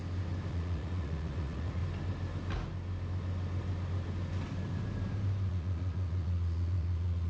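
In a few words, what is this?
truck engine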